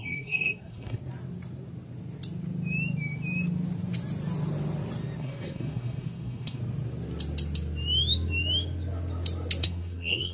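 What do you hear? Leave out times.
Caged songbird chirping over and over: short chip notes with a rising flick, coming in quick bursts.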